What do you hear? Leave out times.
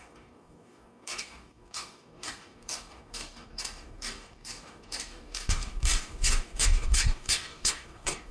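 No. 2 Phillips screwdriver backing out a sheet-metal trim screw.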